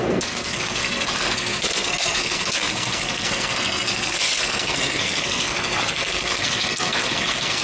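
Electric box fan running steadily, a whooshing rush of air, with a few light knocks over it.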